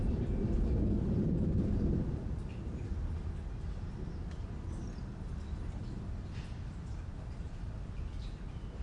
Via Lanzone, Milano MI, Italy - Rain in a milanese garden
Recorded with omni pair of mics from a balcony overlooking a city centre hidden garden